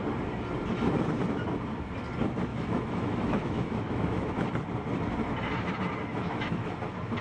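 Running sound heard inside an Osaka Metro Midosuji Line subway car (31621F) under way between stations: a steady rumble of wheels and running gear on the track, with short irregular knocks.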